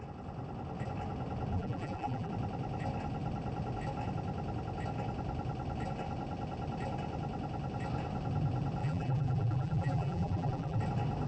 Inferno Crossing Ticks for World Listening Day 2011